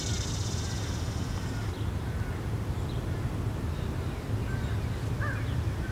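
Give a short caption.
Trackside outdoor ambience: scattered short bird calls, with crow-like caws, over a steady low rumble.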